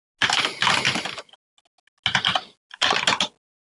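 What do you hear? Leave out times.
Typing on a computer keyboard: quiet keystrokes in about five short bursts with brief pauses between them.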